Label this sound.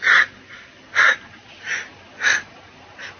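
breathing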